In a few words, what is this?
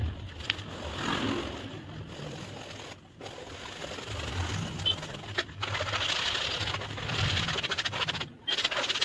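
paintbrush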